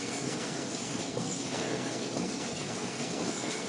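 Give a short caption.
Automatic metal-spinning rolling machine with robot manipulator running: a loud, steady mechanical noise with many small clicks.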